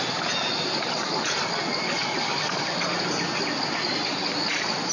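Forest ambience: a steady, high-pitched insect drone, with a few sharp clicks about a second and a half, two and three-quarter seconds, and four and three-quarter seconds in.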